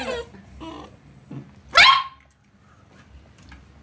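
A dog barks once, short and loud, about two seconds in.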